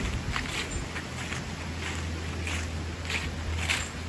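Footsteps crunching through dry fallen leaves at a walking pace, over a steady low hum.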